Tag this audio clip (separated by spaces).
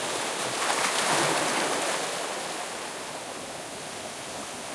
close lapping ocean splash portugal sea